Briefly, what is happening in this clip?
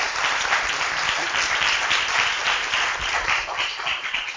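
Audience applauding.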